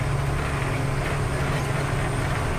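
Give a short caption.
Tata 3118 12-wheeler truck's diesel engine running steadily under way, heard from inside the cab.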